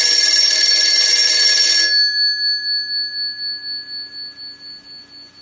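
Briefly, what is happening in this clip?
Telephone bell ringing.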